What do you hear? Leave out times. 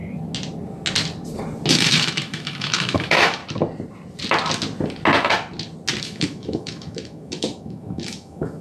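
Mahjong-style Peeper game tiles clicking and clacking together on a mat-covered table as hands gather and line them up.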